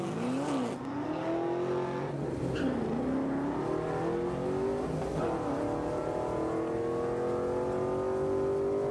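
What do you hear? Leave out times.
A Pontiac Trans Am and a Honda Civic hatchback revving repeatedly while staging for a drag race, their engine notes climbing and falling again and again.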